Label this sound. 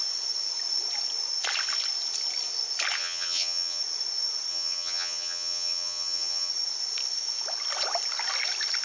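water splashing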